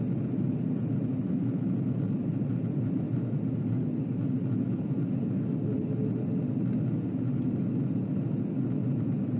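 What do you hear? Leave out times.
Cabin noise of an Airbus A330-200 airliner in cruise-like flight, heard beside the wing: a steady, deep drone of the jet engines and the air rushing past the fuselage, unchanging throughout.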